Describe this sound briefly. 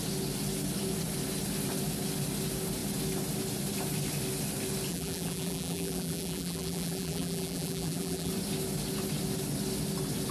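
Kitchen range hood extractor fan running steadily: an even whooshing with a low, constant motor hum.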